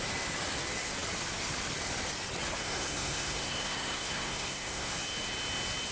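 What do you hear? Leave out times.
Cordless drill spinning a steel wire brush over the wet, rusty steel top of a Blackstone griddle: a steady scrubbing hiss with a faint high whine, scouring the loosened rust off the surface.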